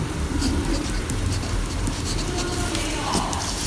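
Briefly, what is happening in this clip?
Pen scratching faintly on paper as cursive words are handwritten, in short strokes with light ticks of the nib, over a low steady hum.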